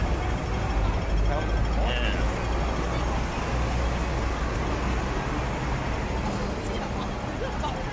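Busy city street ambience: a steady rumble of traffic mixed with the voices of passing pedestrians.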